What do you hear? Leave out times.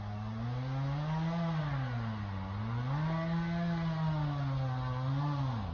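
A two-stroke chainsaw engine is running, its pitch rising and falling over and over as the throttle and cutting load change.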